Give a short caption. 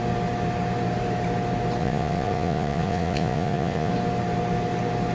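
Steady hum of a running kitchen appliance fan, with a constant mid-pitched whine over it, and a few faint clicks.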